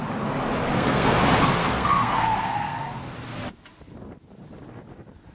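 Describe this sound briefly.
A car driving past close by.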